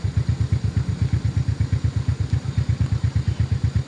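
Small engine idling nearby, a steady low chugging of about ten beats a second; it cuts off suddenly near the end.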